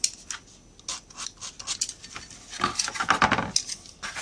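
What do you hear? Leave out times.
Snap-off craft knife blade scraping and flicking squeezed-out glue from the inside joints of a laser-cut wooden wagon body.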